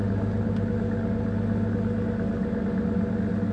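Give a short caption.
Small bunker tanker's diesel engine running steadily underway: an even, low drone that does not change.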